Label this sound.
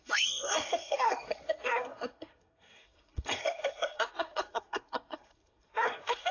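laughter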